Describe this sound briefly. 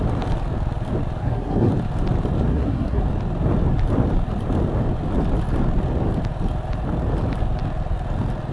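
Motorcycle ridden over a broken, off-road-like village road. The engine runs under a steady low rumble, with repeated knocks and rattles as the bike jolts over the rough surface.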